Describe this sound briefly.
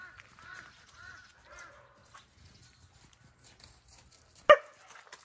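A dog barking.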